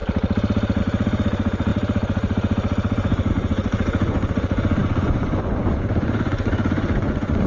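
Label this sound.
motorcycle engine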